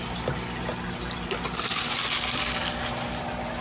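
Water poured from a plastic bowl into a plastic bin, a short splashing hiss about halfway through, over a steady low hum.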